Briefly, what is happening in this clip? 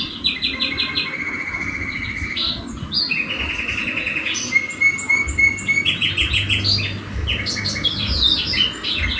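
Several small birds chirping and singing together, with rapid repeated notes and trills overlapping throughout, over faint low background noise.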